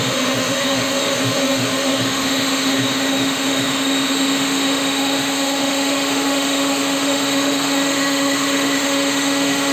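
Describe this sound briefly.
Electric meat grinder's motor running steadily under load while extruding kibbeh dough through its mincing plate.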